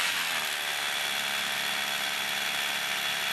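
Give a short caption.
DeWalt D25144K SDS-plus rotary hammer drilling a 13 mm hole into concrete, with a DeWalt DWV901L dust extractor running on the D25301D dust-extraction attachment.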